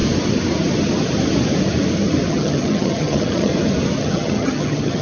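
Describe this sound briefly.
Steady low rushing of wind and sea surf.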